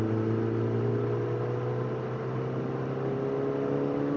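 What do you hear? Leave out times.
Ford Fiesta ST's turbocharged 1.6-litre four-cylinder heard from inside the cabin, pulling hard on track.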